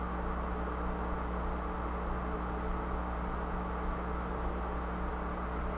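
Steady low hum with an even background hiss and no distinct events.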